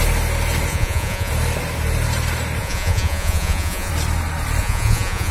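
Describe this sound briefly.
Massey Ferguson 241 tractor's diesel engine running steadily under load as it pulls a disc harrow through banana stalks.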